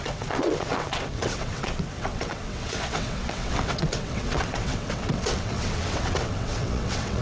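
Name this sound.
footsteps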